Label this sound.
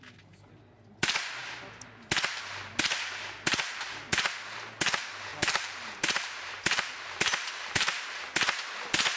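rifle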